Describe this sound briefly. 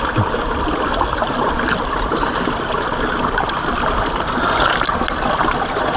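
Small forest brook running and trickling over stones, a steady water sound. A few short sharp knocks and clicks break through it.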